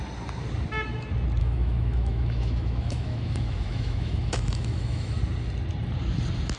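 Outdoor low rumble with a short pitched toot just over half a second in and a sharp click near the end.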